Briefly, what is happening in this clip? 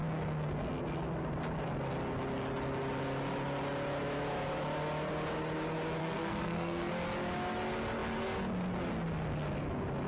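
1992 Toyota Celica GT race car's four-cylinder engine, very loud inside the stripped, caged cabin as it races.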